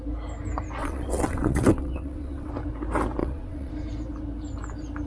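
Cable handling: light clicks and rustling as reversing-camera wires are pulled and fed into a van's rear door panel. The handling is loudest about one and a half to two seconds in, over a steady low hum.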